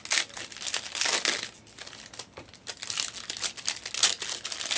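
Plastic wrapping crinkling in irregular crackly bursts as it is handled.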